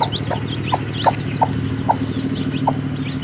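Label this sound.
chicken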